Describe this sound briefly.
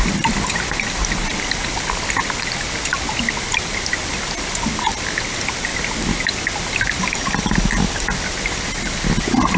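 Underwater near silence, broken by a few short gurgles of gas bubbles escaping from a closed-circuit rebreather diver's gear.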